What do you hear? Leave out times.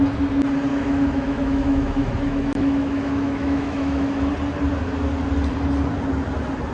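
Large motor yacht's machinery running while it maneuvers to dock: a steady low hum over a deep rumble.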